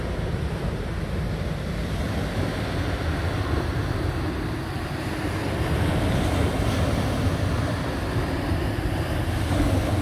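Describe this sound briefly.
Small waves breaking and washing over a pebble beach, the surf swelling and easing as each wave comes in, with wind noise on the microphone.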